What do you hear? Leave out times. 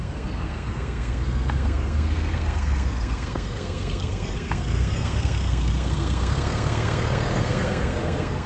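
Street traffic.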